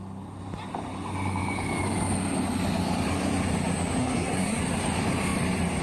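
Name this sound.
diesel train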